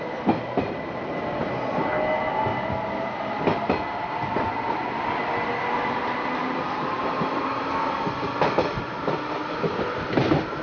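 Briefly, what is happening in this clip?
Electric narrow-gauge Bernese Oberland Railway train running, heard from on board.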